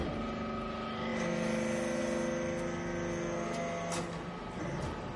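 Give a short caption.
Hydraulic metal-chip briquetting press compressing swarf.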